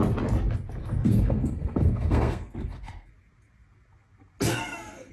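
A golden retriever bounding about on carpet: scuffling with a few thumps, the loudest about a second in. Near the end comes one short, sharp-starting sound that falls in pitch.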